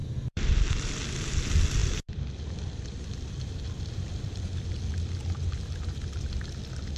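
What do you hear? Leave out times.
Bacon sizzling in a frying pan on a portable gas camping stove.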